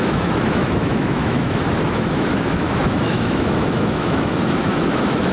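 Steady, loud rush of wind buffeting the microphone on a moving electric bike travelling at about 16 miles an hour.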